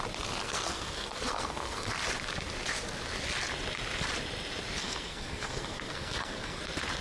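Footsteps of a person walking on a dirt and gravel road, a short scuffing stroke with each step.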